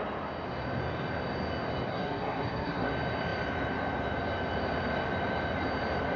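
Diesel freight locomotives running in a rail yard: a steady engine drone with thin, steady high-pitched whines over it. The sound dips and shifts slightly about half a second in.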